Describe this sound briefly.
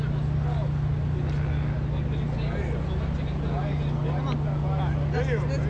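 A parked van's motor running with a steady low hum, with faint voices over it.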